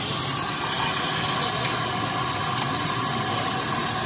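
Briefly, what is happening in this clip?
Steady hissing background noise with a low hum underneath and no distinct events.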